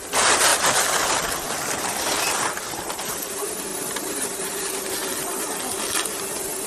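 Plastic sheeting rustling as loose pu'er tea is scooped into a tin cup and handled for weighing, loudest about half a second in. A faint steady hum runs under it in the middle, and there is a short click later on.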